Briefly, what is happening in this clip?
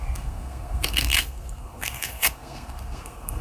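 Close-miked mouth sounds of a person biting and chewing soft banana: wet smacks and sharp clicks at irregular intervals.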